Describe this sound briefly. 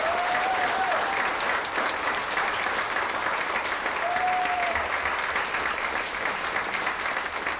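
Audience applauding after an orchestra piece ends.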